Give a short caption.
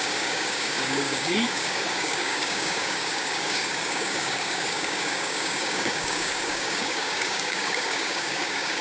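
Steady rush of running creek water.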